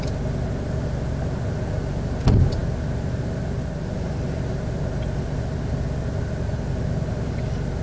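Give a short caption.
A steady low hum runs throughout.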